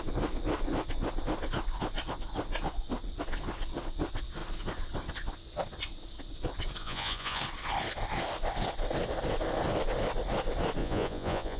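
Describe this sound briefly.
Potato chips crunching as they are bitten and chewed: a dense, irregular run of crisp cracks, thicker in a few spells.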